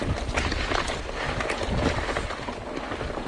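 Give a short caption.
Mountain bike riding fast down a rough dirt singletrack: wind buffeting the microphone, with the tyres rolling over dirt and roots and the bike clattering and knocking over bumps.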